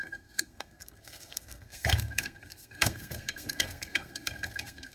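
Screws and small metal parts of a diesel exhaust brake valve clinking and rattling as they are handled over the cast valve housing, with two louder knocks about one and a half and two and a half seconds in.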